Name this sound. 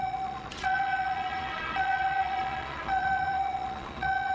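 level crossing signal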